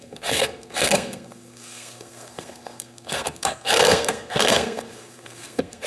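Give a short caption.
Compact cordless impact driver run in short bursts, driving screws into the plastic mounts of a car's lower bumper grille.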